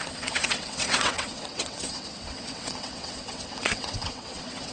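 Thin Bible pages rustling as they are turned by hand: several soft swishes in the first second and a half, then a light tap about four seconds in.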